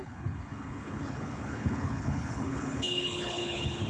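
Road traffic passing, its noise building over a few seconds, then a car horn sounding one steady note for just over a second, about three seconds in.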